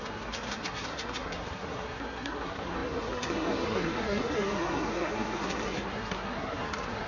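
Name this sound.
traffic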